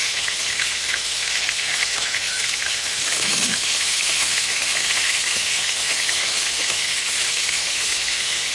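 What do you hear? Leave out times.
Fish steaks frying in hot oil in a pan: a steady sizzling hiss with fine spitting crackles, and a few soft knocks through it.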